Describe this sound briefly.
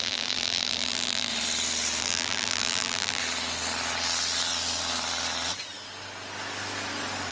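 Farm tractor's diesel engine at full throttle under heavy load, dragging a tractor-pulling weight-transfer sled.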